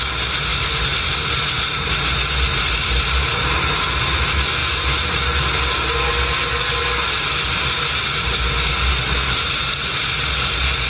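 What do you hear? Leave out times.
Klimov TV3-117 helicopter turboshaft engines of a turbine tractor puller running steadily, a constant high turbine whine over a low rumble.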